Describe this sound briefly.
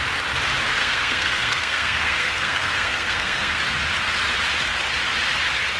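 Several HO scale model trains rolling on sectional track laid on a wooden floor: a steady rushing rattle of small wheels on the rails.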